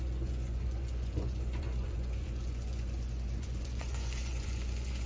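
Liquid plant-based egg frying in a pan, a steady sizzle over a constant low hum, getting a little louder and brighter about four seconds in.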